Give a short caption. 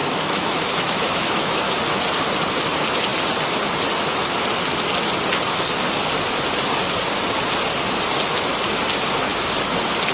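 Gentle, steady rain falling: an even hiss with a few faint drop ticks scattered through it.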